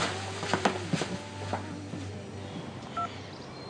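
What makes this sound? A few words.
phone keypad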